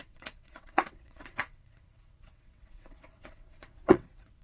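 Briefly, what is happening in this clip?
A deck of tarot cards being shuffled by hand.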